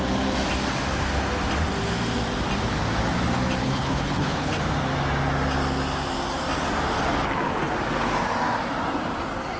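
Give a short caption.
City street traffic: cars and a tram passing close by, a steady rumble of engines and tyres on the road.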